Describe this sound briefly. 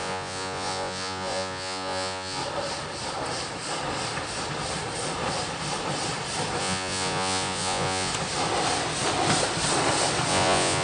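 Ol12-7 steam locomotive approaching with a train of carriages, its exhaust beating in a quick, even rhythm that grows steadily louder.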